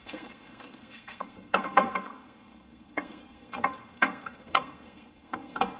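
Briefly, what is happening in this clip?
Irregular metal clicks, knocks and scraping as an ATV's electric starter motor is wiggled loose and pulled out of the engine case.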